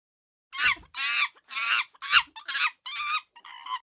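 A quick series of about seven short, high-pitched animal calls, starting about a second in.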